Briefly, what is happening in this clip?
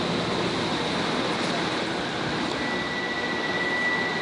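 Bombardier M5000 tram at the platform, a steady rumble of its running gear and equipment.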